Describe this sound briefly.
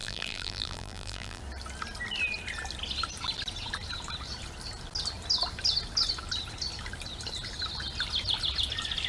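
Several woodland birds singing, with runs of rapid high notes coming several times, over a soft trickle of water.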